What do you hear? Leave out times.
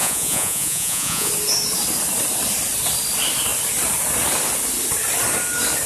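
Machine-tool coolant draining through a fabric filter bag and splashing into a bucket of filtered liquid below: a steady hiss.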